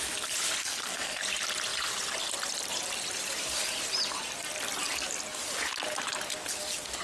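Water sloshing and trickling in a plastic bucket of live caught fish as it is tipped onto its side and set back upright, with scattered small knocks and a louder burst of splashing and knocking about five and a half seconds in.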